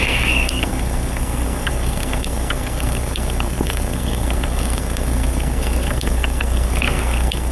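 Fingers handling a Hamilton 916 pocket watch and its case: scattered, irregular small clicks, with a short scratchy rasp near the start and a fainter one near the end.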